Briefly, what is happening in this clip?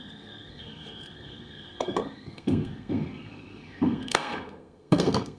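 A series of knocks and a heavy thump.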